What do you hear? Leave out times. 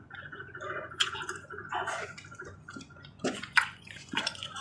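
Close-up chewing and wet mouth sounds of a person eating rice, with a spoon and fork clicking and scraping in a foam takeout container.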